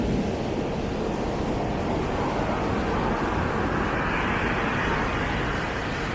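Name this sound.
ocean surf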